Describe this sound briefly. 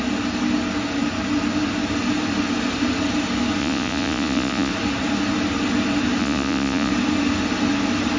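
Swan Automatic chrome electric kettle heating water: a steady low rumble that builds slowly as the water nears the boil.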